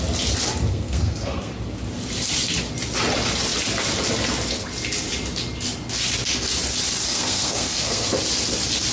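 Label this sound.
garden hose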